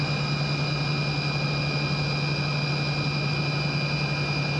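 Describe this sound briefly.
Steady cabin noise of a Tupolev Tu-134B-3 in flight, from its two rear-mounted Soloviev D-30 turbofans.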